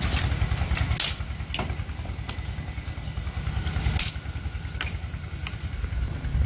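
Dry sticks snapping in two sharp cracks, about half a second in and again about three and a half seconds in, with lighter twig cracks and rustling of dry brush between.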